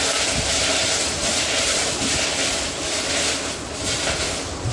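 Washed drumstick (moringa) leaves sizzling as they fry in a little oil in a steel pan, the hiss swelling and easing about twice a second as a spatula stirs them. The sizzle is the water from the freshly washed leaves cooking off as they are fried dry.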